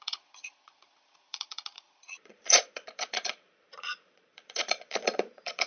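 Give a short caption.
A brush and scraper working peeled paint off a model car's metal chassis parts in a plastic tub: dry scratching and clicking strokes.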